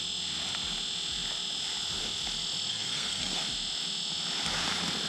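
A steady high-pitched whine made of several overlapping unchanging tones, with faint low rustling beneath it.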